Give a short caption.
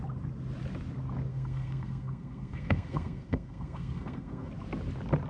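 A kayak moving through the water: a steady low hum and water washing along the hull.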